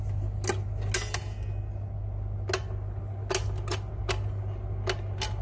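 Stylus running in the lead-in groove of a shellac 78 rpm record on a record changer: sharp clicks recurring about every three-quarters of a second over a steady low hum.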